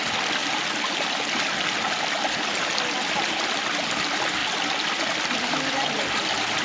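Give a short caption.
Steady rush and splash of hot-spring water from a natural source, pouring down a small rock fall and churning into a milky pool.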